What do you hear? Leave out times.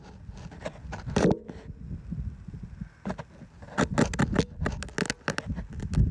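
Irregular scraping, rubbing and knocking close to the microphone: handling noise as the phone is moved about and propped into place.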